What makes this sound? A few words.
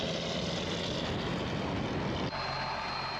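wind noise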